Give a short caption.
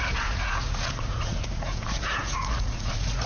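Two dogs play-fighting, one a young bully pit bull: a run of short, high-pitched dog whines and yips over and over, mixed with sharp clicks and scuffling.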